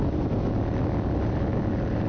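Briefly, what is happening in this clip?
Harley-Davidson V-twin motorcycle engine cruising steadily at freeway speed, heard from the rider's own bike with heavy wind and road noise over the engine's low drone.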